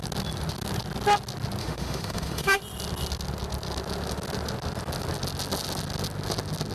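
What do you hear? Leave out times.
Motorcycle engine running as the rider pulls away and cruises through traffic, with wind rushing over the microphone.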